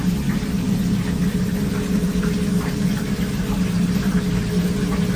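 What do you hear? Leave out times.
Steady low hum of commercial kitchen equipment such as an extractor hood or refrigeration fan, with a faint steady tone above it. Light scattered clicks and taps come from handling sauce bottles and laying burger fillings on the counter.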